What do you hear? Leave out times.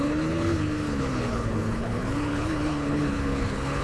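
KTM Duke motorcycle's single-cylinder engine running under way, its revs rising and falling with the throttle, over a steady rush of wind.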